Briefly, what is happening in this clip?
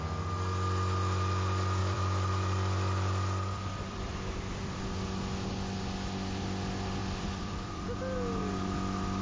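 Outboard motor of a small boat running underway, with water rushing and splashing along the hull. The engine note holds steady.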